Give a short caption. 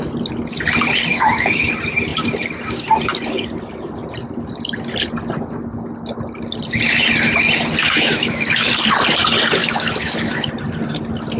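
Daiwa Certate 4000CXH spinning reel cranked in short spurts with pauses between, a stop-and-go retrieve of a blade bait, over water lapping against jetty rocks.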